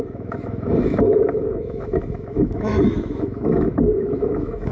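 A bicycle rattling and knocking as it is ridden over a bumpy dirt track, with irregular knocks over a steady rumble of rolling and wind on the microphone.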